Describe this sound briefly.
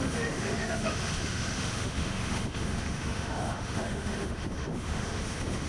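Auto-rickshaw engine running steadily as it drives through city traffic, heard from inside the open cab, with road rush and wind on the microphone.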